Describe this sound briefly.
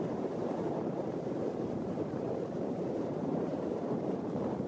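Mercury F150 outboard accelerating hard from low speed.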